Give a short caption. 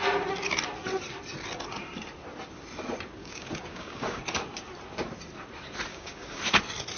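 Hand shears snipping through a sheep's fleece.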